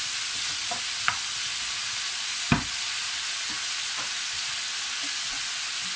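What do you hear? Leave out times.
Diced potatoes and root vegetables sizzling steadily in a hot roasting pan while a wooden spoon stirs them, with scattered knocks of the spoon against the pan.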